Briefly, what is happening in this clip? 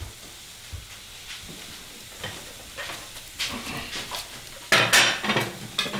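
Crockery and cutlery clinking and rattling as dishes are gathered and washed up by hand.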